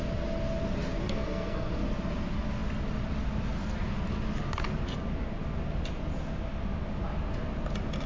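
Steady low rumble of dining-room background noise, with a few sharp light clicks of chopsticks and tableware against the dishes and metal steamer.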